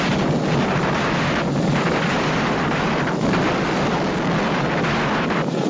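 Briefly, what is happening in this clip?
Steady wind rushing over a camera microphone while sliding fast down a groomed ski slope, with the hiss of sliding on packed snow underneath.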